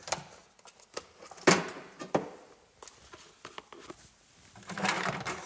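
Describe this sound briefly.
Knocks and clatter of kitchenware being picked up and set down on a wooden worktop: a metal electric kettle and a coffee jug.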